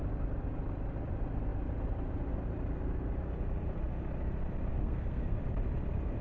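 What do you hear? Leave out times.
Kart engine running at racing speed, its pitch rising and falling again and again as the throttle comes on and off through the corners, over a heavy rumble.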